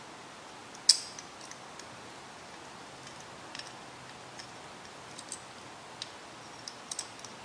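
Small metal radio parts being handled by hand: one sharp click about a second in, then scattered faint ticks and clicks as a component with wire leads is fitted.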